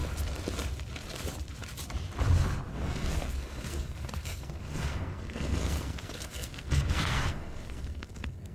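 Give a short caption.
Bare hands squeezing and crumbling blocks of reformed gym chalk in loose chalk powder, making soft irregular crunching and crumbling as the clumps break apart, with a few louder swells.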